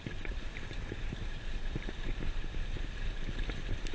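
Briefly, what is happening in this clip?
Mountain bike rolling over a packed dirt forest track: steady low tyre rumble with many small clicks and rattles from the bike.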